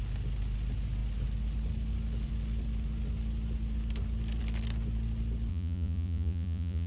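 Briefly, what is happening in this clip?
Car driving on a wet road in heavy rain, heard from inside the cabin: a low engine drone under the hiss of tyres and rain.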